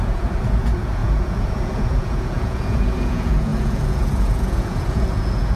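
Steady low rumble of idling vehicles and road traffic.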